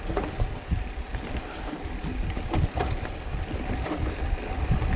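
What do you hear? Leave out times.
Mountain bike riding over a dirt forest trail: a continuous low rumble of the ride.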